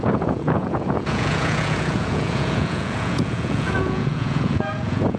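Motor scooter riding in traffic: a steady engine hum and wind buffeting the microphone. From about a second in, the tyres hiss on wet pavement, and a short horn toot sounds about four and a half seconds in.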